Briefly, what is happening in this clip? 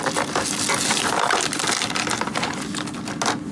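Clear plastic packaging (a blister tray and a plastic bag) crinkling and crackling as it is handled.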